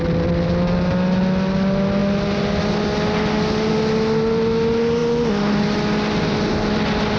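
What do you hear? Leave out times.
Yamaha MT-09's three-cylinder engine heard from on board under way.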